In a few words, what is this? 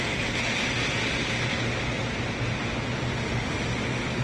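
rain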